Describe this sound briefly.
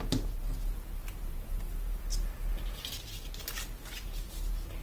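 Light taps and paper handling on a planner page.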